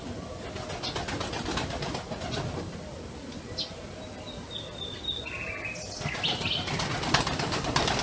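Birds chirping faintly, with a few short high chirps about three and a half to five and a half seconds in, over a low background rumble.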